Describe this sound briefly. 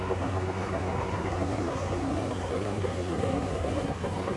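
Diesel engines of heavy earthmoving machinery (dump trucks and a bulldozer) running under load.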